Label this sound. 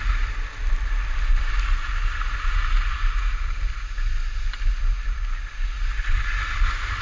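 skis on snow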